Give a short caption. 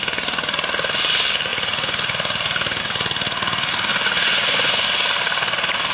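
Airbus H130 (EC130 T2) helicopter running on the ground with its main rotor turning: a steady high turbine whine of several tones over a rushing noise.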